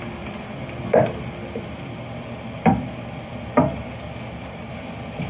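Raw chicken pieces being tipped from a plate into a frying pan of onions and garlic: three sharp knocks, the loudest about a second in, over a faint sizzle of the oil.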